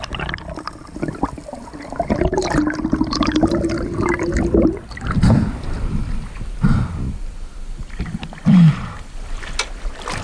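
Sea water gurgling and splashing close to a camera at and just under the surface, with several sudden loud splashes.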